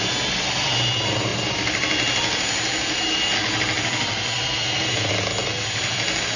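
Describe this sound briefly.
Electric hand mixer running, its beaters whirring through cake batter in a stainless steel bowl.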